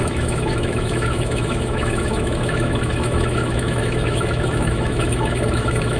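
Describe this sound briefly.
Insignia washing machine with water running steadily into its tub during the wash cycle, over a low steady hum, with no pauses.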